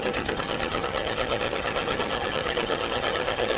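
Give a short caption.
Milling machine's roughing end mill cutting a cast rocker arm, its teeth making a fast, even chatter over the running spindle as the last 2 mm are milled off to reach finished height.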